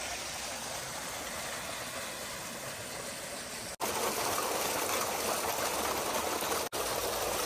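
Water gushing from a tubewell's outlet pipe into a concrete tank, a steady rushing splash that gets louder a little past three and a half seconds in.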